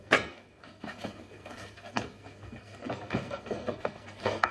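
Cardboard box of a Panasonic oral irrigator being opened by hand: a sharp crack of the lid just after the start, then irregular scrapes and rustles as the inner packaging slides out.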